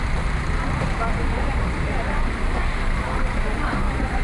湯圍溝溫泉公園, Jiaosi Township - Hot Springs Park
walking in the Hot Springs Park
Sony PCM D50+ Soundman OKM II
21 July 2014, 19:25